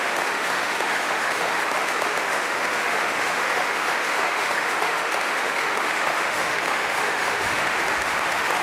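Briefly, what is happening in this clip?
Audience applauding, a steady, unbroken round of clapping that holds at one level throughout.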